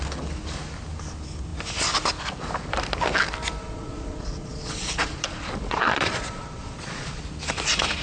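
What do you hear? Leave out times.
Pages of a spiral-bound sketchbook being turned and handled: a series of irregular paper rustles and swishes.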